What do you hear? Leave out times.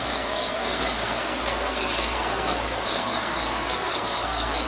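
Outdoor ambience of small birds chirping in quick runs of short high notes over a steady low rumble.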